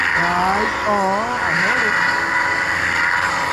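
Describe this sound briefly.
RC helicopter flying low aerobatics.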